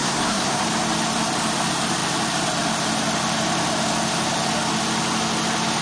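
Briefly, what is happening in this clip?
Tractor engine running at a steady speed, with no rise or fall in revs.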